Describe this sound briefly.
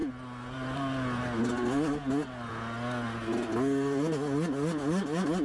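Yamaha YZ125X's 125cc single-cylinder two-stroke engine being ridden through tight rutted turns, revved up and backed off several times so the pitch keeps rising and dropping.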